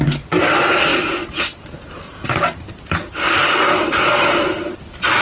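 A man blowing hard into a large latex balloon: two long exhalations, the second longer, with quick sharp in-breaths between them.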